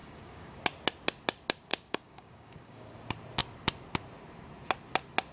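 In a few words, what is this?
revolver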